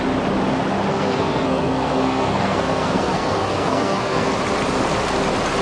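Mountain stream rushing and splashing over rocks in small cascades, a steady, unbroken wash of water. Faint sustained low tones sound beneath it.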